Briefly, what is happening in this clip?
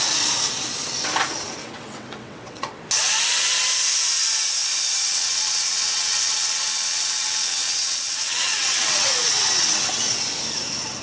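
Electric angle grinder with a cutoff disc cutting through steel motor mounts welded to a thin-walled bicycle frame, a loud grinding hiss over the motor's whine. The whine's pitch sags and recovers as the disc loads up in the metal.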